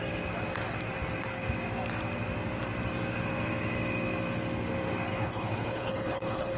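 Steady mechanical drone, like a motor running, with a few light clicks about a second in.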